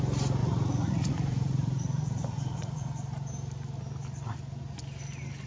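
A motor vehicle's engine running nearby, a steady low pulsing hum that slowly fades. Short high chirps sound on top of it now and then.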